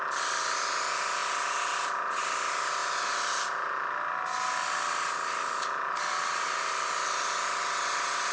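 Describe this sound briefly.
Gravity-feed airbrush hissing as it sprays paint, over the steady whine of its air compressor.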